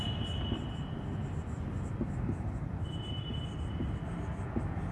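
Marker pen squeaking and scratching across a whiteboard as a word is written, with thin high squeaks in the first second and again about three seconds in.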